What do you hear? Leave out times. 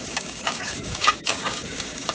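A long flat metal spatula repeatedly scrapes and strikes a metal frying pan as chicken and chopped vegetables are stir-fried, over a steady sizzle of frying oil.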